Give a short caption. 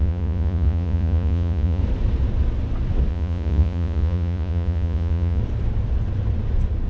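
Wind buffeting the microphone, a continuous fluctuating low rumble, over a faint steady hiss of rain.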